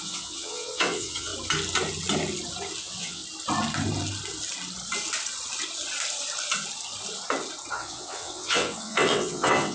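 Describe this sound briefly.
Sliced onions sizzling as they fry in oil in an aluminium kadai, frying until brown. A perforated metal spatula clinks and scrapes against the pan.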